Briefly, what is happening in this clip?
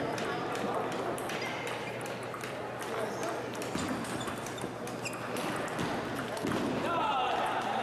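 Table tennis ball clicking off paddles and the table in quick exchanges, with background chatter of voices.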